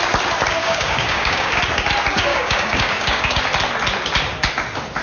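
Studio audience applauding, a dense patter of many hands clapping that tapers off near the end.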